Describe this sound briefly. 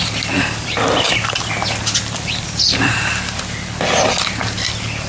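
Metal ladle stirring a thick, steaming moringa-leaf hotchpotch in an aluminium pot, scraping and clinking against the pot at irregular intervals.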